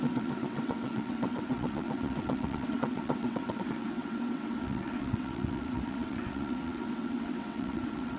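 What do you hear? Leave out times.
A steady low drone runs without a break, with two faint steady higher tones above it and scattered faint clicks.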